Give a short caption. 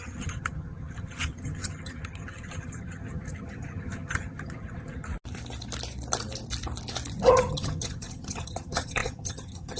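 Guinea pigs munching lettuce, a run of quick faint crunching clicks.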